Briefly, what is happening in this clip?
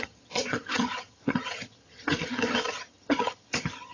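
A utensil scraping and knocking against a mixing bowl as thick batter is scraped out into a loaf pan.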